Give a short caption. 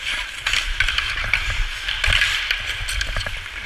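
Ice-hockey skate blades scraping and carving on rink ice, with a series of sharp clacks from hockey sticks and the puck. Under it runs a low rumble of wind and movement on a helmet-mounted camera.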